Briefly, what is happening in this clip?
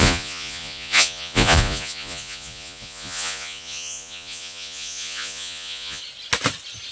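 A handful of irregular knocks and rustles of something being handled, over a quiet outdoor background with faint bird calls.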